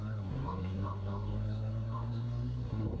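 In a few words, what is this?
motorcycle engine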